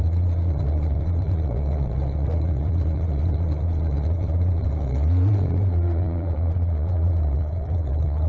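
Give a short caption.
The 1959 Daimler Ferret armoured scout car's Rolls-Royce B60 six-cylinder petrol engine idling steadily.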